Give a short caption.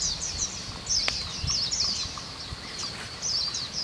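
Small birds chirping over and over in short, quick, falling high notes.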